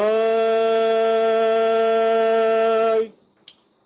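A man singing one long unaccompanied note. It slides up a little at the start, holds steady for about three seconds, then stops.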